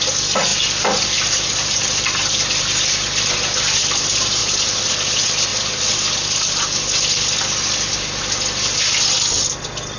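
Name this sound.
water tap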